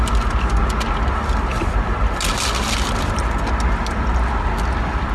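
A person eating a cheeseburger inside a car: a few short rustles and crackles as the burger is handled and bitten, the loudest about two seconds in, over a steady low hum.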